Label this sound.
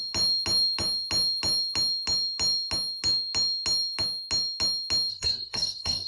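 hammer on anvil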